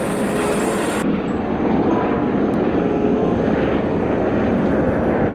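Helicopter running: a loud, steady whir of turbine and rotor. The highest hiss drops away about a second in, and the sound cuts off abruptly near the end.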